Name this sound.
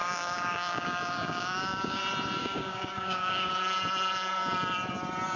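RC boat engine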